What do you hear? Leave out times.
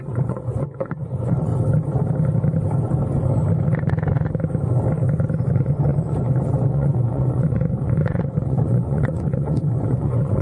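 Steady low drone of the vehicle carrying the camera as it rides along a dirt path, with small bumps and rattles from the rough ground mixed in.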